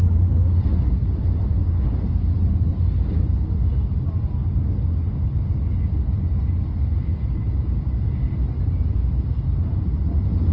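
Steady low rumble of a Shinkansen bullet train's cabin while running at speed.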